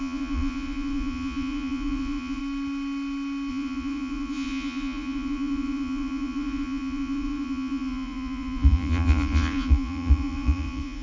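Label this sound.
siren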